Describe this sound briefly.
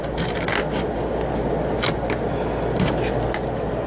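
Small scissors snipping short cuts into heavy brown paper: a handful of sharp, separate snips spread through, over a steady background hum.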